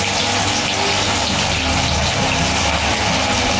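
Masala-coated ribbon fish frying in hot oil in an iron kadai: a steady, dense sizzle and crackle of bubbling oil.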